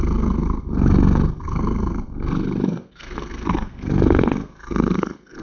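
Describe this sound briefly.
Domestic cat purring close up.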